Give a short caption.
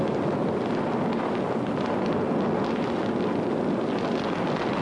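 A loud, steady rushing and rumbling noise with faint crackling running through it.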